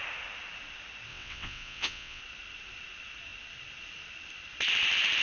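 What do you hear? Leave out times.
.22 LR rifle fired full-auto style through a BMF Activator trigger crank at about 850 rounds a minute.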